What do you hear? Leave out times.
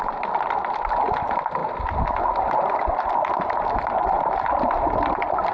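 Sea water gurgling and sloshing close to the microphone while snorkeling.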